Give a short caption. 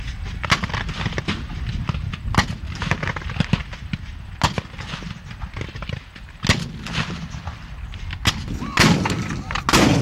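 Scattered rifle-musket fire with black-powder blanks in a Civil War reenactment battle.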